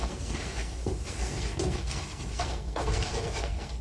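Rustling and handling noises, with a sharp click a little under two seconds in and another sudden rustle about three seconds in.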